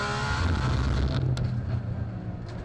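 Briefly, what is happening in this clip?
Twin-turbo 2.8 L RB26 straight-six of an R34 GTR time attack car at full throttle, heard from inside the cabin.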